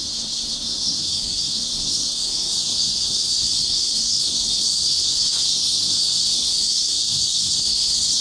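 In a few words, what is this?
cicada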